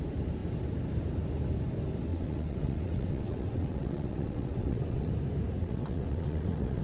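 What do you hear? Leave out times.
A steady low rumble.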